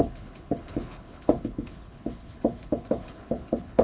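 Dry-erase marker writing on a whiteboard: a quick run of short, irregular strokes as letters and numbers are drawn.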